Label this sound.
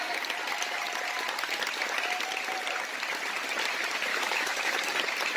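applause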